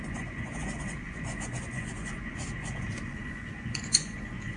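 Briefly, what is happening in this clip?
Coloured pencil shading on paper.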